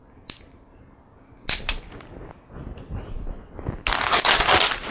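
Blunt segments of a snap-off craft-knife blade being snapped off to expose a fresh edge: one sharp snap about half a second in and a louder crack near two seconds in. From about four seconds a paper mailing envelope is torn open and crinkles.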